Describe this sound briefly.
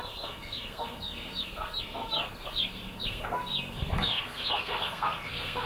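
A brood of chicks peeping without pause.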